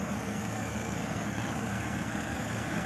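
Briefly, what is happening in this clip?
Tractor engine running steadily under load while driving a Farm Mate rotary mulcher whose spinning rotor shreds dry straw and stubble: a loud, even mechanical drone mixed with the rush of the blades through the straw.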